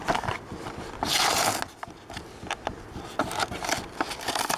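Clear plastic blister pack being pried and torn off its cardboard backing card. The plastic crackles and crinkles with many sharp clicks, and there is a longer tearing rustle about one and a half seconds in.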